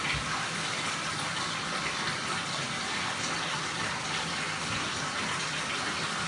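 Water running steadily into a bathtub.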